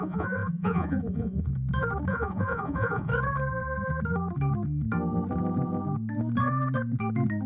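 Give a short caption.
Jazz improvisation on a Hammond organ: quick runs of notes over a bass line.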